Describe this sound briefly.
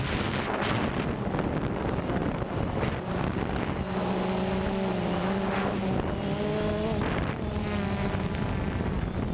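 DJI Phantom 2 quadcopter's motors and propellers whirring in flight, the hum shifting in pitch as the drone manoeuvres.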